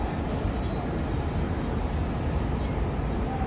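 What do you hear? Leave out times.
Steady low outdoor background rumble of city noise, with faint short high chirps of small birds scattered through it.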